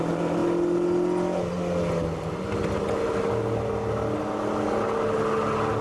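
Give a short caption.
Ferrari V8 race car engine heard from inside the cockpit, running hard at high revs. Its pitch climbs under acceleration and sags when the driver lifts, and it jumps abruptly at gear changes several times.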